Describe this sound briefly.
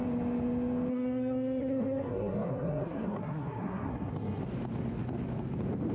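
Racing motorcycle engine at high revs, with steps in pitch as it shifts gear.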